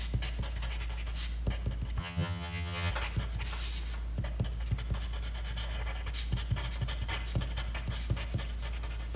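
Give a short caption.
Writing on paper: irregular scratching strokes of a writing tip, continuing throughout, over a steady low hum.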